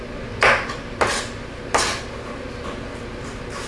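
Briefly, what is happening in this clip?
Kitchen knife chopping tomato on a cutting board: about six separate, irregularly spaced knocks of the blade against the board.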